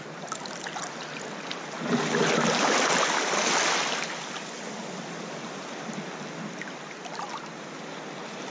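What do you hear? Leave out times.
Small waves washing in and out over a cobble beach in a series of swells.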